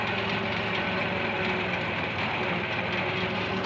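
Tractor's diesel engine running steadily under load, with a mounted reaper cutting through standing wheat. The sound is dense and even, with a faint fast ticking.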